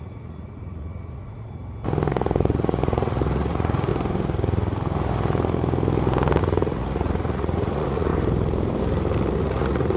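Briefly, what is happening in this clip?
Steady rotor and turbine noise of V-22 Osprey tiltrotors in flight and coming in to land.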